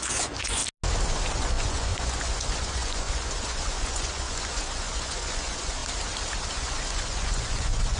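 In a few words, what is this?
ambience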